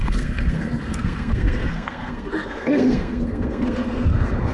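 Mountain bike rolling along a dirt trail, heard from the rider's GoPro: wind buffeting the microphone over tyre noise and small rattles from the bike, with a steady low hum. A brief voice sound about three seconds in.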